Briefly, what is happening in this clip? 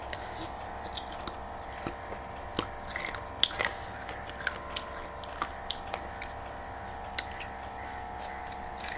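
Close-miked chewing of rice and chicken curry eaten by hand, with many short wet mouth clicks and smacks scattered irregularly, over a steady background hum.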